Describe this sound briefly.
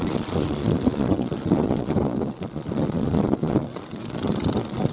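Strong wind buffeting the microphone over the wash of surf breaking on the shore: a loud, uneven rumble that swells and dips in gusts.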